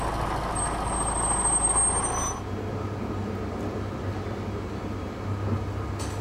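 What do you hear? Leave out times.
Vehicle sounds in turn, changing at two cuts. First a bus's engine runs close by with thin high brake squeals.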